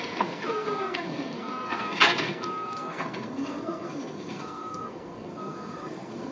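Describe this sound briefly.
Electric stand-up forklift manoeuvring.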